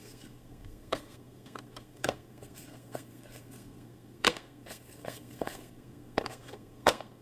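Hands shaping bread dough into balls on a bamboo cutting board: a handful of sharp, irregular knocks and taps against the board, the loudest about halfway through and near the end, over a faint steady low hum.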